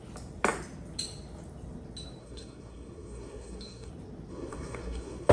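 Light clinks of a metal measuring spoon against a small glass bowl as soy sauce is measured out and tipped in. One sharp knock near the end is the loudest sound.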